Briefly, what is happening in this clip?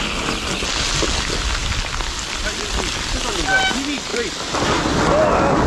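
Mountain bike ridden fast down a dirt trail covered in dry leaves, heard from a helmet or handlebar action camera: wind buffeting the microphone and tyres rumbling over the ground, with knocks from the bike over bumps.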